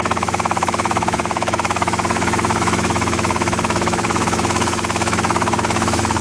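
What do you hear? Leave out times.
Robinson R22 helicopter hovering low, heard from outside: the main rotor and four-cylinder Lycoming piston engine run steadily throughout.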